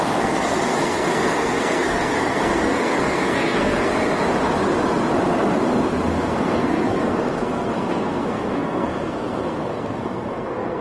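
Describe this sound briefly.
R68 subway train pulling out of the station.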